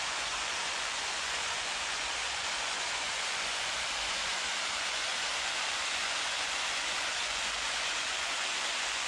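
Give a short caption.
Spring-tide water overtopping the riverbank and rushing across grass.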